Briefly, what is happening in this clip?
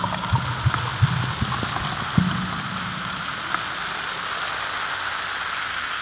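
Sparkling water fizzing, its bubbles hissing steadily.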